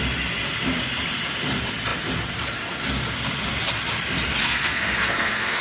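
Automatic steel rod bending machine running, its motor and feed rollers giving a steady mechanical noise with a low hum that swells and fades every second or so, and a few sharp clicks in the middle.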